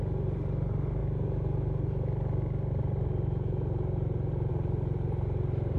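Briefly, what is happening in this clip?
Engine of a road vehicle running steadily on the move.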